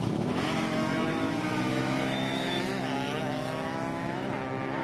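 A drag-racing vehicle's engine revving hard as it accelerates down the strip, its pitch climbing steeply, dropping briefly about three seconds in at a gear change, then climbing again.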